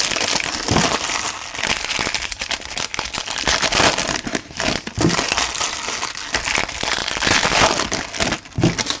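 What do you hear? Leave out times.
Foil trading-card pack wrappers being torn open and crinkled by hand: an irregular crackling that swells and fades, with louder crackles several times.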